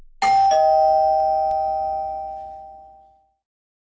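Two-note ding-dong doorbell chime: a higher note about half a second in, then a lower note a moment later, both ringing on and fading away over about three seconds.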